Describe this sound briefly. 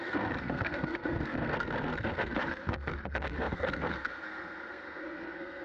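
Gutter vacuum running steadily, its nozzle on the pole sucking moss and debris out of a roof gutter, with crackles as debris is pulled into it.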